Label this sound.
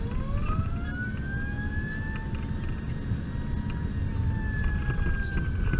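siren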